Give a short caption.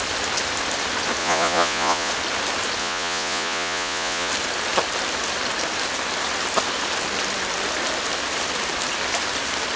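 Chickens pecking kernels off a hand-held corn cob, with a few sharp beak strikes and some soft clucks, over a steady hiss of light rain.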